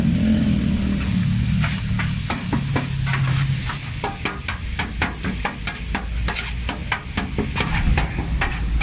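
Meat sizzling and steaming on a street-taco steel griddle pan, with a metal spatula scraping and clicking rapidly against the steel as the meat is stirred and turned. A low drone is heard at first and fades out within the first few seconds.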